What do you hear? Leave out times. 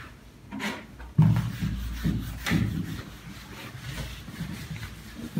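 Whiteboard eraser rubbing across a whiteboard in a run of short wiping strokes.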